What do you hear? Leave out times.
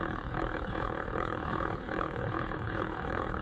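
TTC subway train running through a tunnel.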